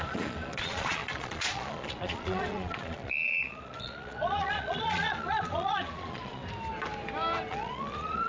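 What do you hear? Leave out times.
Outdoor chatter of players and onlookers, with many sharp clicks and knocks of hockey sticks and ball on asphalt.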